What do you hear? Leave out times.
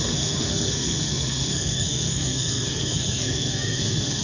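Steady, unbroken high-pitched chorus of insects, with a few faint short chirps now and then.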